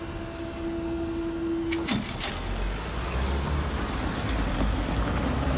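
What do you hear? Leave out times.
Level crossing barriers' power unit humming steadily while the booms finish rising.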